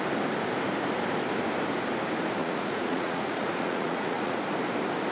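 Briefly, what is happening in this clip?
Surf on a sandy beach: a steady, even rush of small waves breaking and washing up the shore.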